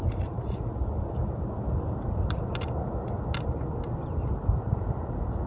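Wind rumbling on the microphone, a low, uneven buffeting without any pitch, with a few faint clicks.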